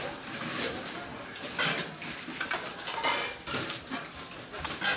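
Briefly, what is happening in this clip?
Stainless steel bowls clinking and clattering on metal trays as they are set down and handled, in a run of irregular knocks over a steady background din.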